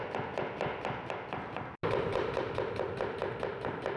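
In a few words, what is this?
knife chopping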